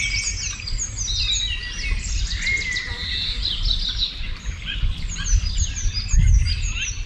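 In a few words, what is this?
cuckoo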